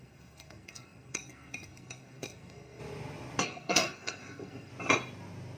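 Dishes and cutlery clinking: a run of light clinks, then a few louder knocks of kitchenware about two-thirds of the way through.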